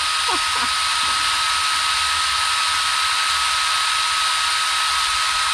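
Cordless drill running at a steady speed with a constant high whine, spinning a spool of string line mounted on its chuck.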